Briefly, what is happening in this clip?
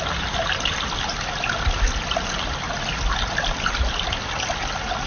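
A small stream trickling steadily.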